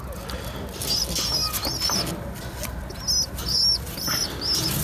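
A bird chirping, a run of short high chirps about two a second, with faint rustling and soft knocks from pigeons being handled in a wire cage.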